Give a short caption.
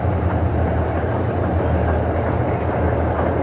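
Diesel freight locomotives approaching, their engine drone growing steadily louder.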